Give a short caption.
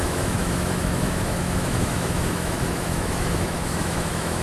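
Honda Pop 110i's single-cylinder four-stroke engine running steadily while riding, with wind noise on the microphone.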